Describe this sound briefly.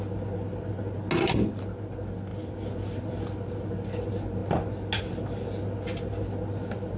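Kitchen handling sounds over a steady low hum: a few sharp knocks and clatters of utensils or cookware set down on a counter.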